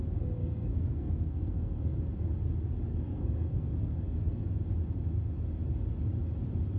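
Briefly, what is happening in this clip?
Airbus A320 jet engines at takeoff thrust, heard inside the cabin over the wing: a loud, steady rumble as the airliner lifts off the runway and climbs out.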